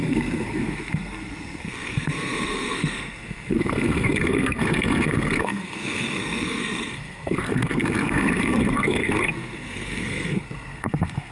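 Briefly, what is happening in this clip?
Scuba diver breathing through a regulator underwater.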